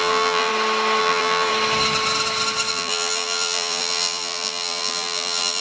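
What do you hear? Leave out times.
Vertical bandsaw running with a steady motor hum while its blade rips lengthwise through a log, a continuous hiss of cutting over the hum.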